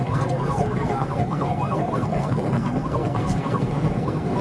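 Police car siren on a fast yelp, its pitch sweeping up and down about four times a second, a little fainter in the second half, over engine and road noise from the pursuing patrol car.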